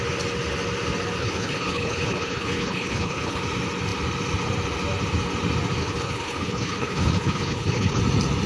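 Tug boat's diesel engine running steadily, a low drone with a constant hum, swelling briefly near the end.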